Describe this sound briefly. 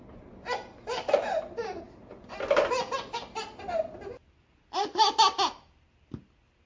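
Babies laughing in repeated bursts of giggles and belly laughs, with short pauses between them.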